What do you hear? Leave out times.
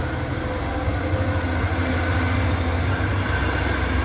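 Caterpillar 320B hydraulic excavator's diesel engine running steadily under load as it digs and loads a dump truck, with short whines from the hydraulics gliding up and down.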